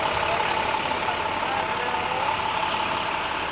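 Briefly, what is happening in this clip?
School bus engines idling steadily.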